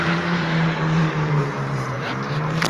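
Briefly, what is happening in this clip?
Drift car's engine held at high revs, its pitch dipping and climbing again a few times as the driver works the throttle, with tyres squealing as it slides past.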